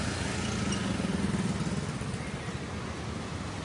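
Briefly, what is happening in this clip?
City street traffic: cars passing on the road.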